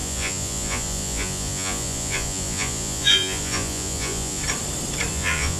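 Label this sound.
hydraulic pump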